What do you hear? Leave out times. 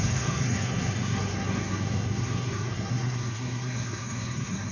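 Mid-train distributed-power diesel locomotive passing with the freight train.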